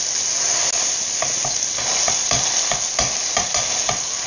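Chicken pieces sizzling on a flat griddle without oil, while a heavy stone is pounded down on them. About ten sharp knocks come between roughly one and a half and four seconds in.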